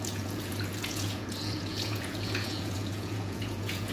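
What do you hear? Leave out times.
Tap running into a ceramic bathroom washbasin while hands wash and rinse in the stream. A few sharp knocks sound over it.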